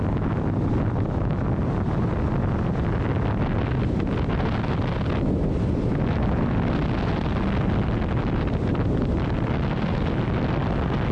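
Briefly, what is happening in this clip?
Indian Scout Sixty's V-twin engine running at a steady note while riding, mixed with wind buffeting the microphone.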